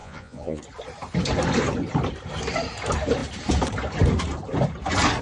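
Irregular low knocks and rustling from handling a freshly caught red emperor on a boat deck while a circle hook is worked out of its mouth.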